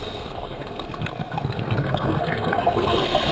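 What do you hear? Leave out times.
Underwater sound of a scuba diver's regulator breathing.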